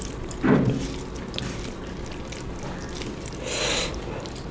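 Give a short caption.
Close-miked eating: a person chewing and crunching food.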